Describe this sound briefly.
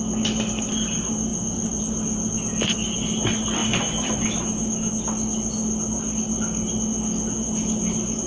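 A cricket trilling steadily at a high pitch over a low steady hum, with a few faint clicks and taps as plastic Christmas baubles are handled.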